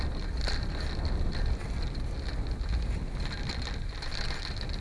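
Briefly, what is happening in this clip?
Steady low rumble and wind buffeting on the microphone of a moving ride.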